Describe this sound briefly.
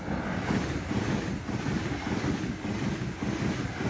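An ICE 3 high-speed train passing through at speed.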